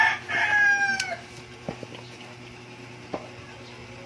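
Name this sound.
rooster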